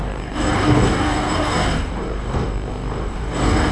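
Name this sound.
telephone bell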